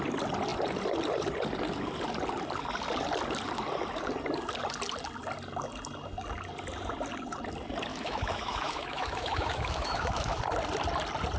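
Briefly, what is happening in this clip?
Water churning and gurgling in the prop wash of a Watersnake 18 lb-thrust 12-volt electric trolling motor driving a small boat, steady but rising and falling in loudness.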